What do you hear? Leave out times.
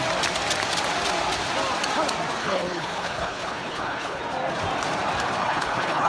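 Football stadium crowd noise: a dense mass of many voices.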